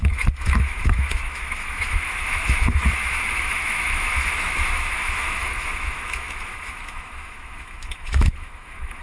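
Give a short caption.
Mountain bike riding fast over a leaf-covered dirt trail, heard from a handlebar-mounted camera: steady low wind rumble and tyre noise over the leaves and dirt.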